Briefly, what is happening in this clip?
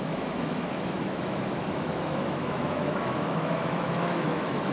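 City street traffic: cars running past in a steady wash of noise.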